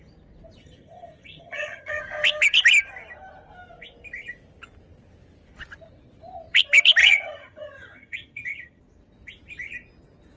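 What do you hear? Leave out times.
Red-whiskered bulbul singing.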